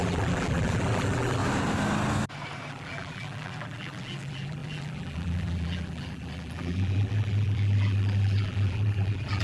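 A pickup truck towing a loaded equipment trailer passing on the highway, a loud rush of road noise that cuts off suddenly about two seconds in. Then an engine running steadily at a low pitch, growing louder about six and a half seconds in.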